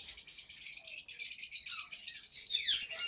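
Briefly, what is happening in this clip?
A flock of lovebirds chattering without a break, many birds' rapid high calls overlapping.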